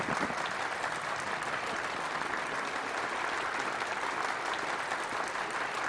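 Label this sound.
applause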